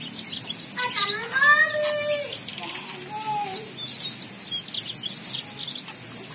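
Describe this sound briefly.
Mugimaki flycatcher singing in an aviary: a busy run of short, high chirps and twitters.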